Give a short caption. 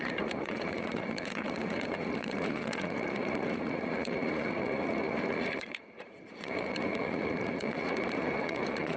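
Bicycle being ridden on asphalt, heard from a camera mounted on the bike: a steady rolling hiss with scattered light clicks.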